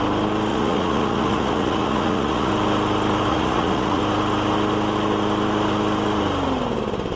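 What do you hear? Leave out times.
Kawasaki engine of a Toro commercial walk-behind mower running steadily on its freshly cleaned carburetor.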